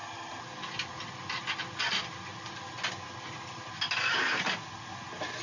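Light taps, clicks and rubbing of 3D-printed plastic airplane parts being handled on a workbench cutting mat, with a longer rubbing stretch about four seconds in.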